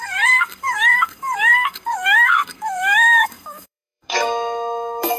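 A fluffy white puppy howling in a string of about seven short cries, each rising and falling in pitch, the last one longer. After a brief break, bell-like chime notes ring out, struck twice near the end.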